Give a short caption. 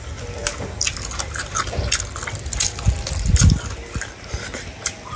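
Someone chewing and biting into grilled fish.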